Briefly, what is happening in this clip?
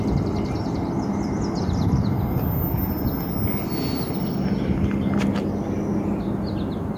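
Small birds chirping in short repeated calls over a steady low outdoor rumble.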